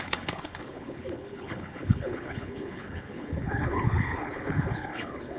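Domestic pigeons cooing in low, repeated calls, louder after the first couple of seconds, with a few sharp wing claps near the start as one pigeon flaps up.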